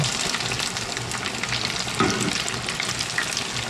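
Battered catfish nuggets deep-frying in hot peanut oil: a steady crackling sizzle. A single sharp click stands out about two seconds in.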